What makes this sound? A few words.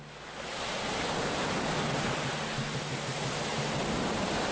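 ocean waves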